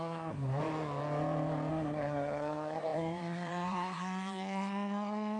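Hatchback rally car's engine accelerating hard on a hill-climb run. Its note dips and recovers about a second in, then climbs slowly and steadily in pitch as the car pulls through one gear.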